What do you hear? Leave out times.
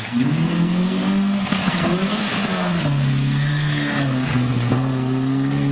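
FSO Polonez with a swapped 2.0 BMW engine drifting, the engine revving up and falling back again and again, with the tyres squealing several times.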